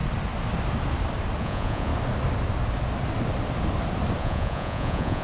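Strong typhoon wind buffeting the microphone over the steady rush of storm surf breaking on a sandy beach.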